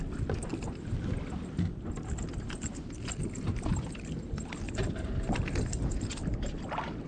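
Wind on the microphone and water moving around a small boat at sea, a steady low rush with scattered small knocks and clicks.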